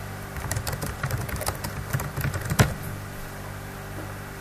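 Typing on a computer keyboard: a quick run of keystrokes starting about half a second in and stopping about three seconds in, the last press the loudest.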